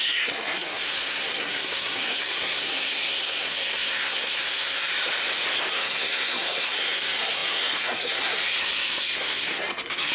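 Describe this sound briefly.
Oxy-fuel cutting torch hissing steadily as it cuts through steel plate.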